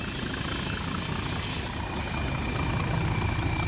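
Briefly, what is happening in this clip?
Class 37 diesel locomotives' English Electric V12 engines and the train's wheels on the rails as a test train passes at speed with a locomotive at each end.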